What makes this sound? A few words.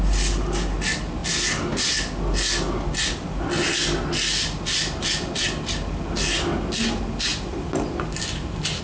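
safety razor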